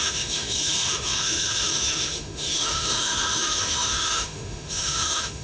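Bumble bee buzz-pollinating inside a flower: three bouts of higher-pitched buzzing, the last one short. The bee vibrates its flight muscles to shake pollen loose from the flower.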